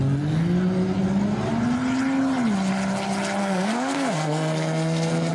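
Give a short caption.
Turbo-diesel pickup truck accelerating hard down a drag strip.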